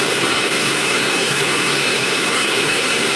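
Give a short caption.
Stand mixer running at high speed, whipping an egg white protein powder and water batter toward stiff peaks: a steady motor run with a high whine.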